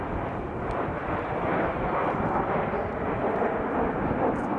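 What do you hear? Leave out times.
Several BAE Hawk T1 jets flying past in formation.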